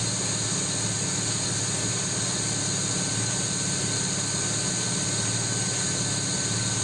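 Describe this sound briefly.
Freshly rebuilt Jaguar 3.8-litre XK twin-cam straight-six engine running steadily at idle on a test stand.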